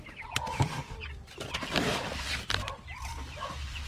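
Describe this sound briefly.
A flock of native chickens clucking.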